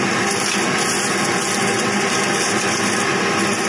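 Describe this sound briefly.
Steady kitchen background hum, with faint handling sounds of sauce-coated pork ribs and aluminium foil being brushed and moved.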